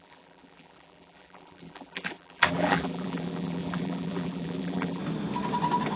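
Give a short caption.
A short rapid clatter of metal parts being set up.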